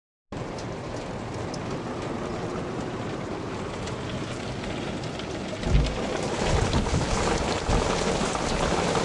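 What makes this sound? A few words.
rain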